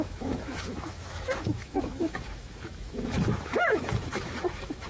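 Young golden retriever puppies whining and squeaking in short cries that rise and fall in pitch, with one louder whine about three and a half seconds in.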